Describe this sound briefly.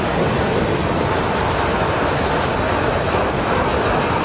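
Freight train of autorack cars rolling past close by: a steady rumble and rattle of steel wheels on the rails.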